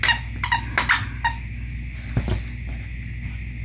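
Squeaky rubber dog toy squeaking as a puppy bites on it: a quick run of short squeaks over the first second and a half, then one more a second later.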